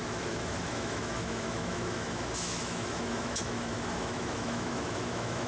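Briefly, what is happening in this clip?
Hartsfield-Jackson Plane Train, a rubber-tyred automated people mover, heard from inside the car as it runs through the tunnel: a steady motor hum over rolling rumble.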